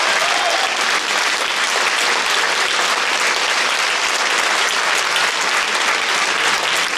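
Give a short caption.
Theatre audience applauding, a dense, steady clapping that holds at an even level throughout.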